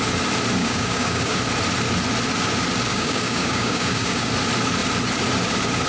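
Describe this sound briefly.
Diesel engine of a heavy truck idling steadily, with an even low pulse under a continuous rumble.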